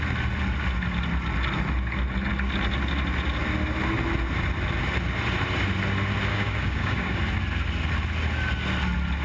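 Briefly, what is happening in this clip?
Street stock race car's engine running hard at racing speed, heard loud from on board.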